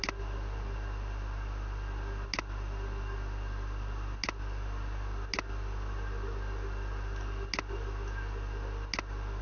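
Computer mouse clicking six times at uneven intervals of one to two seconds, each click placing a point with the pen tool. A steady low electrical hum runs underneath.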